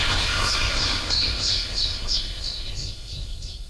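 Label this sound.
bird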